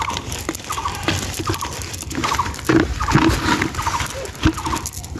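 Short pitched chirping calls from an animal, repeated about twice a second, with a few sharp knocks in the middle from fish and net being handled.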